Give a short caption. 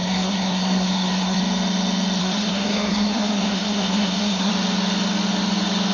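Wood CNC lathe running a turning job: a steady motor hum under the hiss of the cutter shaving the spinning wooden blank.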